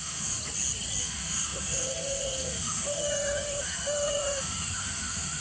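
Outdoor nature ambience: steady insect chirring with short high buzzing pulses. Three low, drawn-out call notes sound about one and a half to four seconds in.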